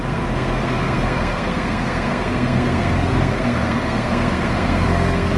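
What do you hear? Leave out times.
Northern Ireland Railways CAF diesel multiple unit approaching and running past along the platform: steady underfloor diesel engine note with wheel and rail noise.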